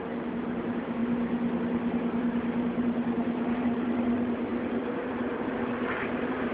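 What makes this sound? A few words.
machine hum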